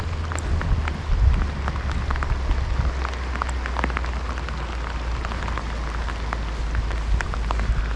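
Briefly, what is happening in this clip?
Rain falling on the lake and boat: a steady hiss with many small drop hits.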